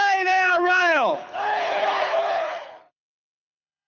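A protester's voice shouting a chant twice, each shout held about a second and a half with the pitch falling at its end. The sound cuts off about three seconds in.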